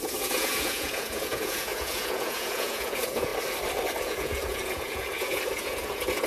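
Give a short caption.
Whey poured from a bucket into a shallow pig trough.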